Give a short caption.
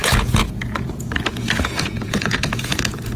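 Handling noise: irregular clicks and knocks with bursts of rustling.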